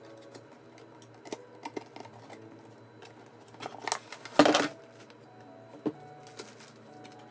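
Cardboard box and clear plastic packaging handled by hand: scattered clicks, taps and rustles as the box is opened and the plastic tray lifted out, with one loud crinkling knock about four and a half seconds in.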